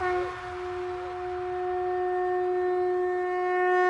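A single long horn-like blown note, a sample in an EDM DJ mix, starting a fraction of a second in and held at one pitch without a break, slowly growing louder.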